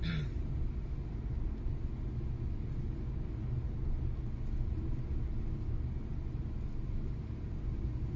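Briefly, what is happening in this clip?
Car driving at highway speed, its engine and tyre road noise making a steady low rumble inside the cabin.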